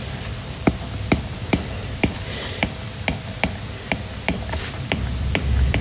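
A stylus tip clicking against an iPad's glass screen while handwriting, in light, sharp ticks about two a second.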